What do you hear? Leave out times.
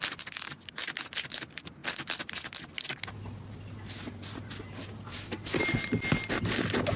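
Hands squeezing, pressing and kneading slime, making rapid sticky clicks and crackles.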